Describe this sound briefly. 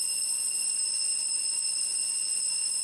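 Altar bells ringing with a steady, high ring at the elevation of the consecrated host, marking the moment of consecration.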